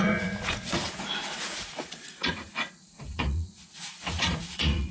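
Metal clanks and taps as a rear shock absorber is worked back onto its lower mount on a Ford Crown Victoria's rear axle. It opens with one ringing clank, followed by scattered clicks and a couple of dull thumps.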